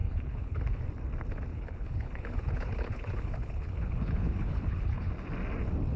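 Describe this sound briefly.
Mountain bike descending fast on a loose gravel trail: knobby tyres crunching and rattling over the gravel, with a steady rush of wind on the microphone.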